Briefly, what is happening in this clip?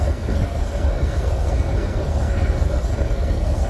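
A long train of empty steel covered grain hopper cars passing at speed: a loud, continuous rumble and rattle of steel wheels on the rails, with a steady tone running through it.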